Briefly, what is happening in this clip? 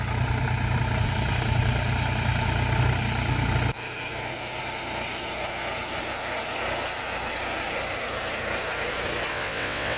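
Self-propelled tractor boom sprayer running through a crop while spraying, its engine sound under a steady hiss of spray.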